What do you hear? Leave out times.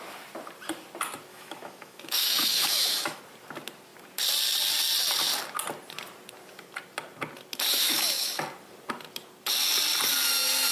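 Power drill driving and tightening screws into a blender's plastic motor-base cover in five short runs.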